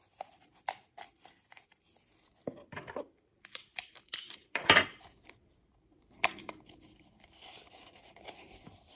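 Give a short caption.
Hands taping construction paper around a cardboard toilet paper tube: scattered crinkles, clicks and the rip of sticky tape.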